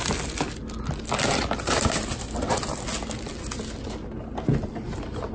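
Packaging of a trading-card mega box crinkling and rustling as it is unwrapped and opened. A few sharp clicks come through it, the loudest near the end.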